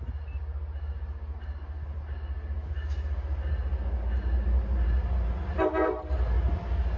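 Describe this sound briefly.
A train running through, its low rumble growing louder.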